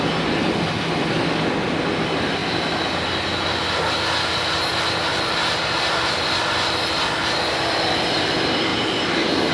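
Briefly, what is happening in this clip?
SunJoe SPX-9009-PRO electric pressure washer running steadily, its motor and pump humming under the hiss of the water jet spraying a metal kitchen hood baffle filter.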